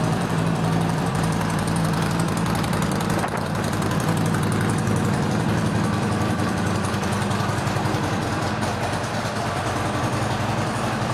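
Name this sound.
motorcycle engine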